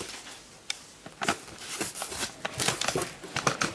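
Crumpled packing paper and a cardboard box being handled: irregular rustles, crinkles and light taps, sparse for the first second or so, then more frequent.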